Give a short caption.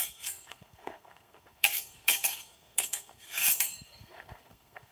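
Steel practice longswords clashing in a sparring drill: a string of sharp metallic clinks, some in quick pairs.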